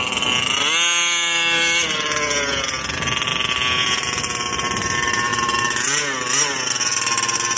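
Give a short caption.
Scott Finlay 34cc reed-case two-stroke engine of a Losi 5B 1/5-scale gas RC buggy, revving up and down over and over as the buggy is driven, its pitch rising and falling.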